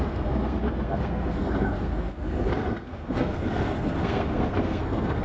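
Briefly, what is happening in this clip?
Pickup truck driving on a dirt road towing a boat on a trailer.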